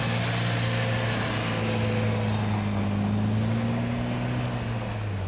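UAZ Patriot SUV's engine pulling steadily under load as it ploughs through deep snow, with a hiss of churned snow from the tyres. The engine note rises slightly, then eases off and drops about five seconds in as the vehicle moves away.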